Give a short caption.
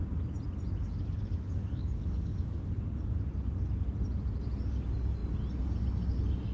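Outdoor ambience: a steady low rumble with faint, scattered high-pitched chirps.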